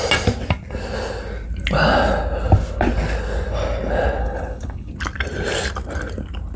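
Close-up mouth sounds of spicy instant ramen noodles being eaten, chewing and slurping, with a few light clicks.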